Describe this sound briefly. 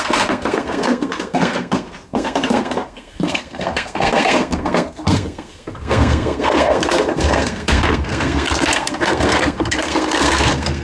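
Rummaging through cabinets and drawers: cupboard doors and a drawer opening and closing, with bottles and small objects knocking and clattering in irregular clicks and thuds.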